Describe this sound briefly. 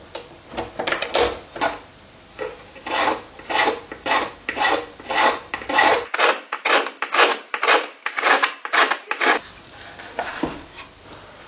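Hand tools working a maple wooden spoon on a wooden workbench: scattered scrapes and light knocks.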